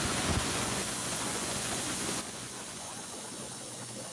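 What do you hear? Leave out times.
CNC plasma torch cutting steel plate.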